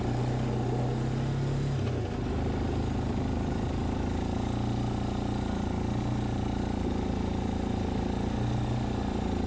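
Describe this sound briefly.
2004 Suzuki Eiger 400 ATV's single-cylinder four-stroke engine running under load as it pushes a plow blade through snow, its note rising and falling with the throttle.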